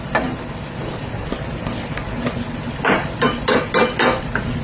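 Metal ladle clinking against a metal cooking pan while stirring beef in simmering liquid: a single clink about half a second in, then a quick run of about six clinks from about three seconds in.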